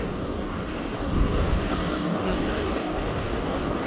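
Motorcycle engine running steadily while riding, under a constant rush of wind and road noise.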